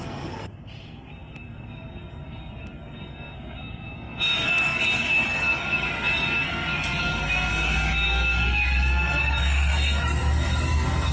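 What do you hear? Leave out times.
An approaching commuter train hauled by an F59PHI diesel locomotive.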